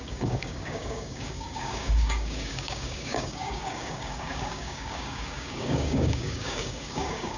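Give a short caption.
Handling noise from an ADT R43SG M.2-to-PCIe adapter board and its cable being lifted out of foam packing: scattered light clicks, taps and rustles of foam and plastic.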